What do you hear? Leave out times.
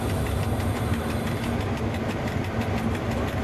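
Steady running noise inside the cab of an FS E.656 electric locomotive under way: a loud low rumble from the locomotive and rails with a fast, even vibration running through it.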